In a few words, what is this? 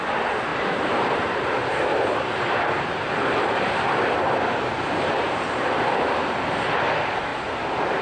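jet engine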